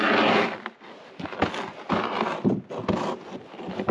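A wooden floor panel scraping and sliding over packed snow, with footsteps crunching in the snow, in several noisy bursts, the loudest in the first second. A sharp knock just before the end.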